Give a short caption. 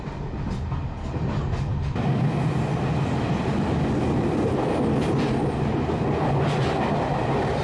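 Taiwan Railways Fu-Hsing passenger coach running on the rails, heard from inside the car: a steady low rumble of wheels on track.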